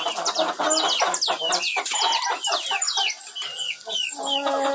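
A flock of chickens shut in a coop, clucking and calling with many short, high-pitched calls one after another; about four seconds in, one bird starts a long, steady call.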